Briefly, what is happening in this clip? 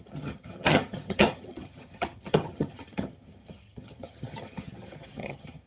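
Cardboard shipping box being opened by hand: an irregular run of knocks, scrapes and crackles from the cardboard and packing tape.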